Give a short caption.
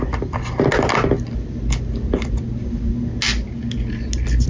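Small screwdriver working the screws of a 3.5-inch hard drive's metal case: many irregular light metallic clicks and ticks.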